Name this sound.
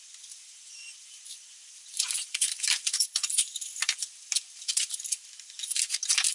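mitre saw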